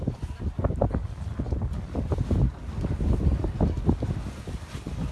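Wind buffeting a phone's microphone on a moving boat: an uneven low rumble that swells in gusts, loudest in the middle.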